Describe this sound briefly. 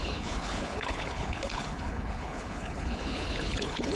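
Spinning reel being wound in to retrieve a lure: a faint, high whirring with light clicks, stopping and starting.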